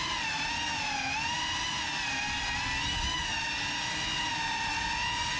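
GEPRC CineLog35 cinewhoop drone's brushless motors and ducted propellers whining, the pitch holding fairly steady with small rises and dips as the throttle changes.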